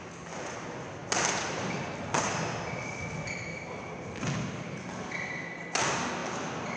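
Badminton rackets striking a shuttlecock: four sharp cracks that echo through a large sports hall, the loudest about one and a half, two and a half and six seconds in. Short squeaks of court shoes on the floor fall between them.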